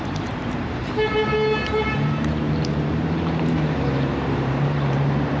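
A car horn toots for about a second, a little over a second in, followed by the steady low hum of a vehicle engine running.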